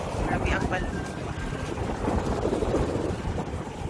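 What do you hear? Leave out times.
Wind blowing across a phone's microphone: a steady, unbroken rush.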